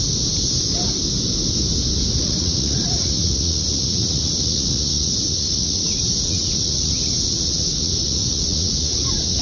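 Dense chorus of cicadas: a continuous, unchanging high-pitched drone, over a low steady rumble.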